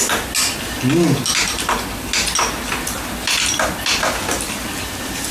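Close-up eating sounds: a string of short, sharp mouth smacks from chewing and clinks of a spoon against a rice bowl, with a brief hummed voice sound about a second in.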